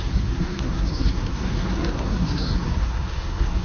Soundscapes > Nature
Cows and sheep , hungry !!!